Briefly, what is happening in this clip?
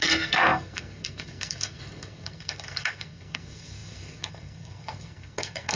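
A small paper dry-yeast sachet being handled, opened and shaken out over a ceramic cup.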